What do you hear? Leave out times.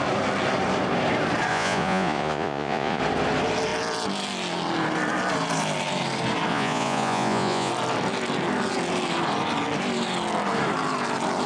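A pack of pro stock race cars' V8 engines running at racing speed around an oval. Their notes keep sweeping up and down as car after car passes close by.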